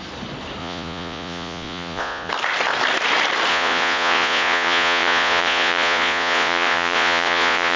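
A large audience clapping, breaking out suddenly about two seconds in and holding steady. Before it, only a quieter, lower background noise.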